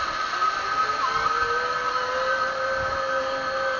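Zip line trolley pulleys rolling down the steel cable under a child rider: a steady whirring whine with a tone that slowly rises, cutting off suddenly near the end.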